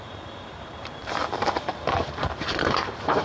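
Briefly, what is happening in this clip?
Hardcover picture book being handled and a page turned.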